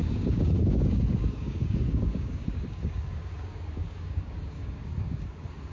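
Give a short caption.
Low, uneven outdoor rumble with no clear engine note.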